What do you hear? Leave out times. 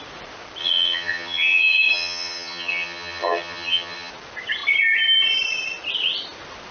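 Songbirds singing.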